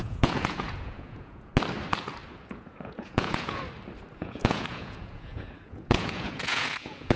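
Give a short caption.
Fireworks going off in a dense, irregular volley of bangs and crackles, some close and sharp, others more distant.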